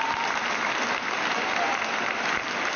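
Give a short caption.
Stadium crowd of football supporters applauding steadily.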